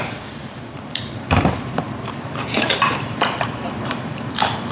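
Tableware clatter at a meal: chopsticks and glass mugs clinking and knocking against plates and the table, several separate clicks with one louder knock about one and a half seconds in, and chewing between them.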